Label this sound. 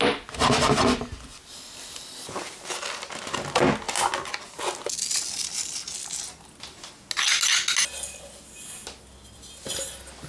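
mortar and pestle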